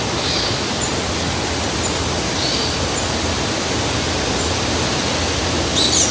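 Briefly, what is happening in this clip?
Steady wind noise through trees, with small birds chirping over it.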